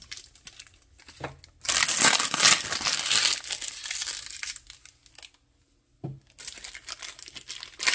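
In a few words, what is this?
foil bag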